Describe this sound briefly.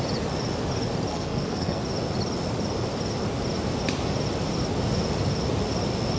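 Rough storm surf breaking and washing up the beach with wind, a steady roar of noise.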